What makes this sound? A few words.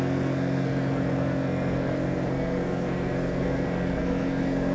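airplane engine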